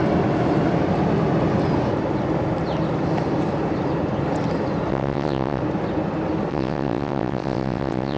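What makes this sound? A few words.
diesel locomotive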